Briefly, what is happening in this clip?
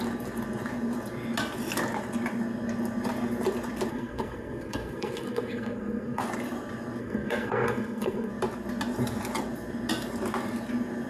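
Metal spoon stirring batter in a glass bowl, clinking and scraping against the glass in scattered, irregular clicks.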